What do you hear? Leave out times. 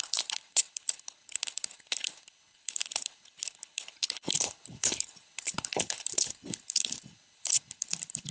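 Campfire of dry branches and twigs crackling.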